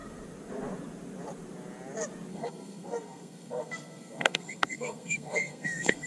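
Geese honking, a string of short calls repeating about every half second. A few sharp clicks come about four and a half seconds in, and a thin high whistle-like tone sounds over the last two seconds.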